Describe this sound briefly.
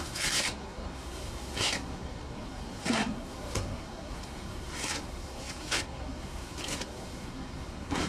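A small hand trowel scraping and spreading wet cement mortar onto a concrete pond wall.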